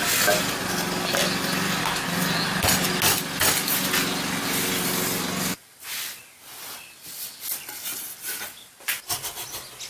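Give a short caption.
Several hand-tool woodworking sounds in turn.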